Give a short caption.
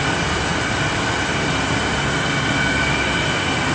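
Three-layer, two-screw bubble wrap film machine running: a steady mechanical din with several high-pitched tones held steady over it.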